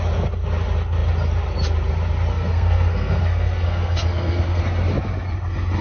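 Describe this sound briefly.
Heavy diesel machinery running with a steady low engine drone and a few sharp clanks.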